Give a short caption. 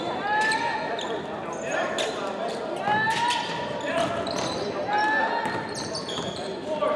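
A basketball being dribbled and bounced on a hardwood gym floor, repeated impacts echoing in the large hall, with voices calling out over the play.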